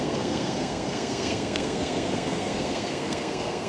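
Steady low rumble of surf breaking on the reef, mixed with wind on the microphone.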